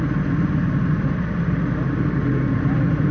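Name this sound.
vehicle engine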